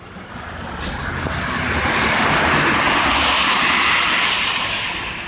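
A car passing close by on a wet road: the hiss of its tyres on the wet surface swells to a peak about halfway through and then fades away.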